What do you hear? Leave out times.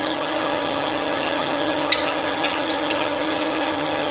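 A small electric motor running with a steady hum.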